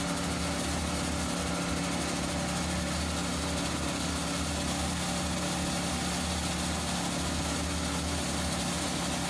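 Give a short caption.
Diesel engine of a Junjin truck-mounted concrete boom pump running steadily while it pumps concrete up the boom, a constant drone with no change in pitch.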